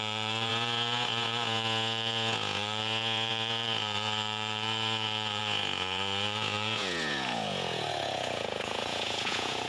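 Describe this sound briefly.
Stihl 070 two-stroke chainsaw running at high revs while cutting through a gmelina trunk, its pitch dipping briefly a few times.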